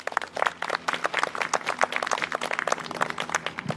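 A small group of people applauding, dense hand claps that thin out near the end.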